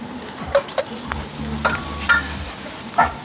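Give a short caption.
Plastic ignition coils clicking and knocking as they are pulled from the spark-plug wells of the valve cover and set down on the engine. There are about seven sharp, irregularly spaced clicks over a low hum that comes and goes.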